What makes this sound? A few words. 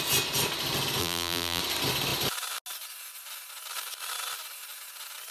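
table saw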